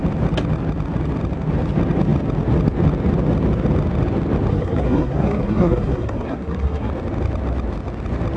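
Steady rumble of a passenger railcar rolling along the track, heard from inside the car, with a few faint clicks.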